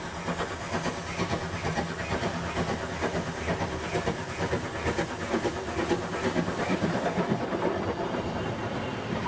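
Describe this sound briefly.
Steam locomotive hissing loudly as it stands, stopping suddenly at a cut.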